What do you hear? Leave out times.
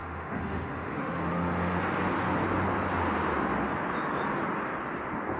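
Small birds chirping now and then.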